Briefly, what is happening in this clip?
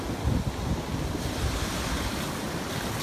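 Steady wind rushing over the microphone mixed with ocean surf breaking.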